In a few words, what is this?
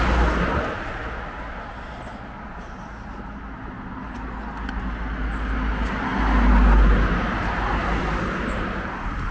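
car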